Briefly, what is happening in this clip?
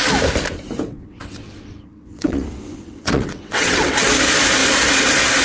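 Electric drill boring a bolt hole through a snowboard binding part.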